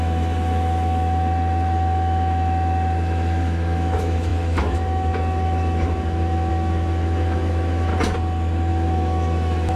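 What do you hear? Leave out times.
Skid-steer loader's diesel engine running steadily under working revs as the machine drives and shifts a metal creep feeder with its fork frame, a steady whine above the engine note. A few knocks of metal on metal.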